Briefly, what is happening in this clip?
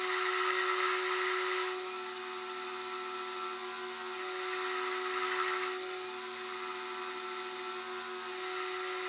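Mini metal lathe turning an aluminium bar.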